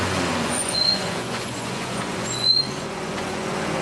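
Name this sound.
car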